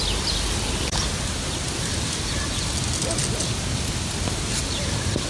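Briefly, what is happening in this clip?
Buzzing of the small electric brushed motors of RC truggies at a distance, with short rises and falls in pitch and a few sharp knocks.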